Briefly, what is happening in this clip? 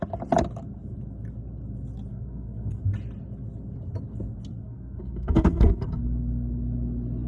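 Short knocks and clicks of jars and plastic food containers being handled on a fridge shelf.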